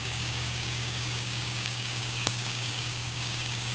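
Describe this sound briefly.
Chopped chicken sisig sizzling steadily in a frying pan, with an occasional sharp pop of spattering fat.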